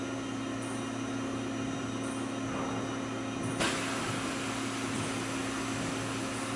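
Sealed-unit compressor cutting machine running, its turntable spinning a clamped refrigerator compressor with a steady drive hum. There is one sharp metallic knock about halfway through and a quick cluster of knocks near the end.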